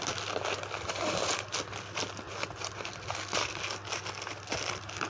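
Black plastic parcel wrapping crinkling and rustling as it is pulled and torn open by hand, in a run of irregular crackles.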